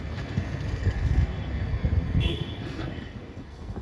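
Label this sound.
road traffic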